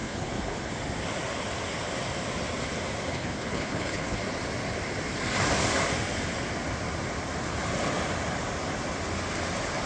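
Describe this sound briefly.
Pacific surf washing up a sandy beach: a steady rush of small breaking waves.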